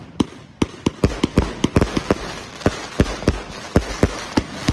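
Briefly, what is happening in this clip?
Neo 200-shot firework cake firing in rapid succession.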